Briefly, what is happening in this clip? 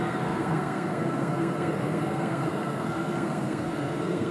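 Steady roar of GE turbofan engines and rushing air as heard inside a jet airliner's passenger cabin on its descent to land, with a faint steady whine over it.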